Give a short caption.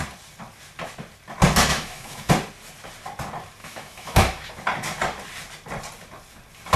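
Boxing gloves striking punch mitts: sharp slaps in irregular combinations, often two or three in quick succession, with short pauses between.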